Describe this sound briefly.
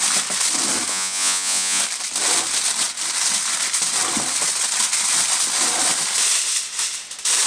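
A few sharp clicks.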